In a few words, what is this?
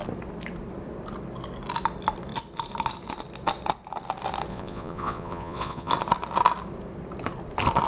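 chewing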